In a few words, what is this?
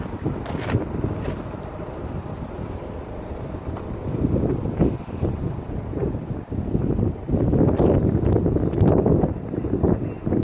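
wind noise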